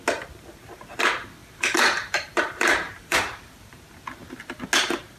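Hard plastic toys clicking and clacking as a toddler handles them: a series of sharp, irregular clicks, some in quick pairs.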